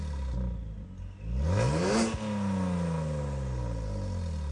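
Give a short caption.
Kia Stinger GT's 3.3-litre twin-turbo V6 through a Fi Exhaust valvetronic catback with catless downpipes.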